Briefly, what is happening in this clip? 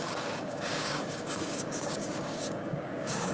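Handling noise of a Leica D Vario-Elmar 14-150mm zoom lens and its leather pouch: rubbing and scraping with a few sharp knocks as the lens is gripped and set on a table, over a steady faint hum.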